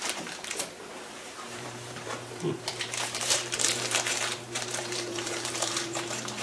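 Paper and plastic bearing wrappers crinkling and rustling as boxed bearings are handled, with small irregular clicks. A faint steady low hum starts about two seconds in.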